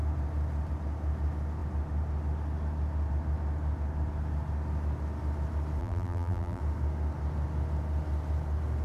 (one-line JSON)
{"title": "Rab, Ferry", "description": "Ferry aproaching Rab", "latitude": "44.70", "longitude": "14.87", "altitude": "6", "timezone": "Europe/Berlin"}